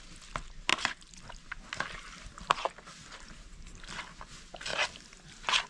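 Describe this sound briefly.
Irregular clicks, knocks and scrapes, scattered through.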